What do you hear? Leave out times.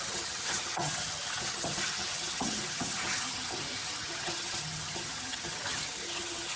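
Ground beef with spices sizzling in a non-stick frying pan while being stirred with a wooden spoon, a steady hiss broken by occasional knocks of the spoon against the pan.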